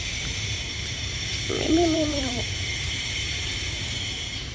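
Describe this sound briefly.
Steady high-pitched hiss of background noise.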